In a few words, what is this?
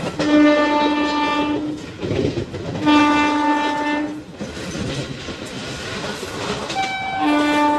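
train horn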